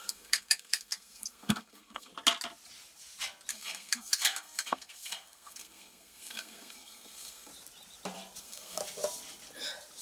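Irregular clinks and knocks of metal pots, with grain rattling as it is poured into a copper pot and worked through by hand.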